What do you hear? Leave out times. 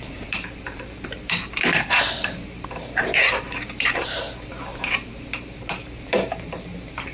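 Irregular light clicks and taps of a plastic eyedropper and a plastic cup on a wooden table.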